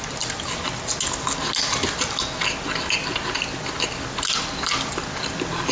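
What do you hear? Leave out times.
Close-up chewing and crunching of KFC French fries, with short wet clicks from the mouth scattered throughout.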